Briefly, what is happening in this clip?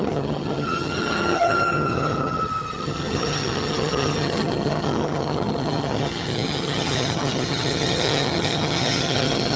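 Heavy tandem-axle diesel cargo trucks labouring up a steep climb under load.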